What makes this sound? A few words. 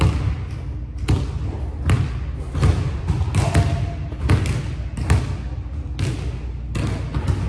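basketball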